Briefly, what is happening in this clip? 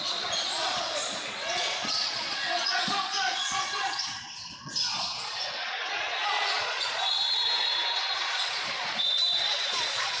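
Indoor basketball game.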